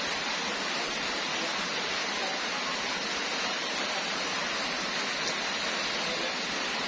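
Heavy tropical rain pouring down steadily, a dense, even hiss of rain on the wet street and roofs.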